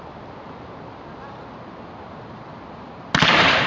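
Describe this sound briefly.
Aerial firework shells bursting.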